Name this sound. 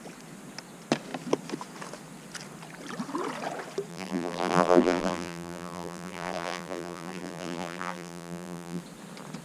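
kayak paddle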